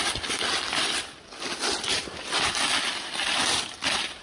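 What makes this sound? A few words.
footsteps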